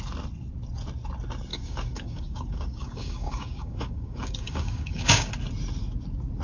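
A person chewing a bite of fried chicken: faint crunches and mouth clicks, with one louder click a little over five seconds in.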